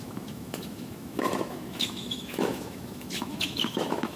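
Tennis balls being struck by rackets and bouncing on the court: several sharp pops spaced irregularly, the loudest about one and a half seconds in and a cluster near the end.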